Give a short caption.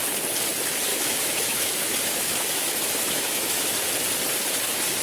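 Waterfall.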